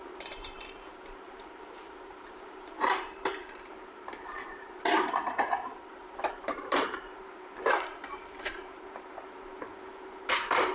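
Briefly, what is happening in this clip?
Irregular plastic knocks and clicks of an Epson L3115 printer's housing and scanner unit being handled and fitted back into place.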